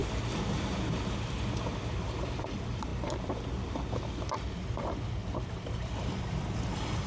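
Steady seaside background noise with a low rumble, and a handful of short, sharp clicks in the middle, one near the middle louder than the rest.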